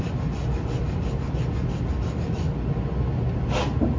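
Hand file rasping on a small cast resin part in quick, short strokes, about five a second, that stop a little before three seconds in. A single click follows near the end.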